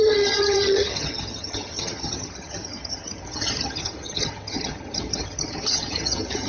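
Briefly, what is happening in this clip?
Fruit punch poured from a large plastic jug into a cooler of mixed juice and fruit.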